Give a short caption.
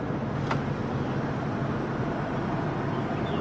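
Driver's door of a 1996 Buick Roadmaster wagon being opened.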